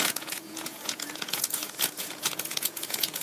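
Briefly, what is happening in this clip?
Thin plastic bag crinkling and rustling as it is pulled open and handled, an irregular run of crackles.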